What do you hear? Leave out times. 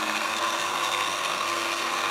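Lionel toy coal elevator's electric motor whirring loudly as it drives the bucket conveyor, its pitch wavering.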